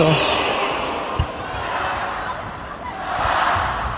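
Indoor arena crowd hum that fades and then swells again near the end, with a single sharp thud about one and a half seconds in: a hand striking a volleyball on the serve.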